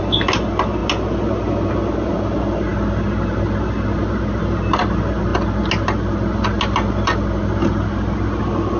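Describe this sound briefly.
Scattered sharp clicks in small loose groups, buttons being pressed by hand, over a steady low hum and hiss.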